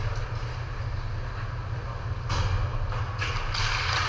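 Ice hockey rink during play: a steady low hum, and from about halfway a few sharp scraping hisses that grow densest and loudest near the end, typical of skate blades cutting and stopping on the ice.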